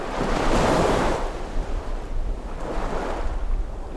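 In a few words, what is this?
ocean waves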